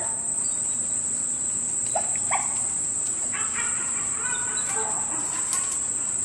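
A steady high-pitched insect drone, with a few faint, distant calls of beagles baying on a rabbit's trail.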